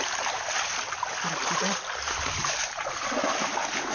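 Water sloshing and splashing as people wade through a shallow creek, with faint voices in the background.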